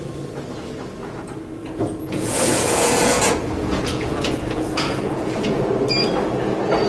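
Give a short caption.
ThyssenKrupp machine-room-less traction elevator running, with a steady low hum in the cab.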